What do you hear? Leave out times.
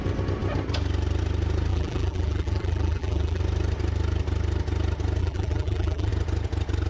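Case 1816C skid steer's gas engine running steadily.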